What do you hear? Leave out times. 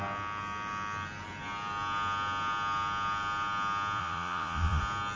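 Cordless electric hair clipper running with a steady buzz as its blade cuts short hair above the ear.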